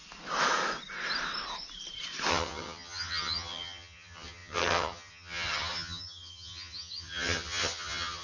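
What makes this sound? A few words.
footsteps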